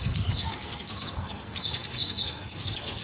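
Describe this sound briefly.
Small birds chirping in quick repeated bursts of high notes, with a few soft low rumbles in between.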